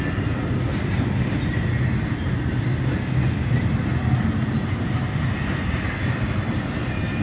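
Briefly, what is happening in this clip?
Double-stack intermodal freight train cars rolling past: a steady rumble and clatter of steel wheels on rail that grows gradually quieter. Faint high wheel squeal comes in at times.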